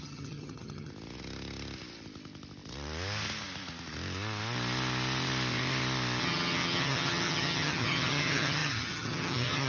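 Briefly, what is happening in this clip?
Gas weed eater fitted with a brush-cutting blade, cutting brush.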